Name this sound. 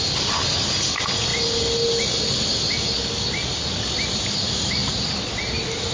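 handling noise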